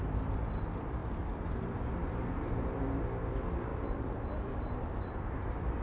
Soundscapes > Nature
Birds songs and highway noise of cars